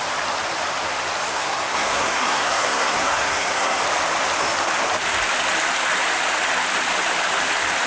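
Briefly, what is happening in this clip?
Rocky mountain stream running, a steady rush of water.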